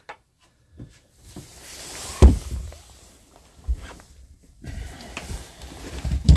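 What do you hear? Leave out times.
Scattered knocks and thumps of a plywood drawer, its metal drawer slide and a cordless drill being handled on a wooden floor while the slide is refitted.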